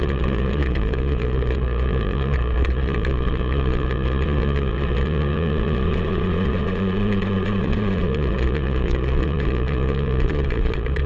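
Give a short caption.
Honda TRX450 sport quad's single-cylinder four-stroke engine running hard while riding a dirt trail.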